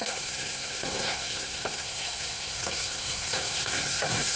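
Chopped onions and green chillies sizzling in hot oil in an aluminium pressure cooker, a steady frying hiss, with a wooden spatula scraping and knocking against the pot several times as they are stirred.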